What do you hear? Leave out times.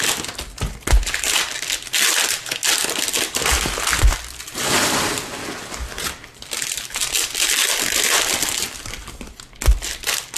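Crinkling of crumpled plastic wrapping handled close to the microphone, in irregular bursts with short pauses and a few soft bumps against the table.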